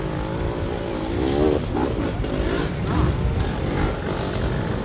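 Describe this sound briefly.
Distant dirt-bike engines revving.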